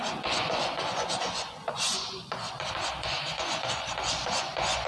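Chalk writing on a chalkboard: short, irregular scratches and taps as letters are drawn by hand.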